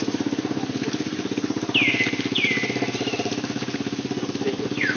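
A small engine idling steadily with a fast, even throb. Three short high chirps fall in pitch over it, two close together about two seconds in and one near the end.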